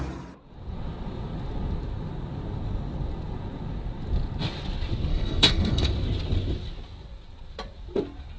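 Car driving, heard through a dashcam: steady engine and road rumble, with one sharp knock about five and a half seconds in and two shorter knocks near the end.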